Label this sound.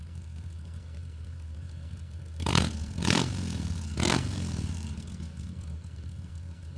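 motorcycle engine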